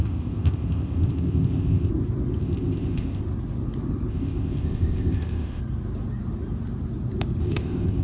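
Campfire logs burning in a fire ring, with a couple of sharp crackles from the wood about seven and seven and a half seconds in, over a steady low rumble.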